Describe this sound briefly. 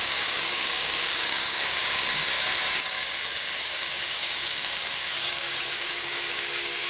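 Bosch IDH182 18 V brushless impact driver hammering steadily as it drives a 1/2-inch by 8-inch lag bolt into stacked timber under heavy load, a dense fast rattle of impacts.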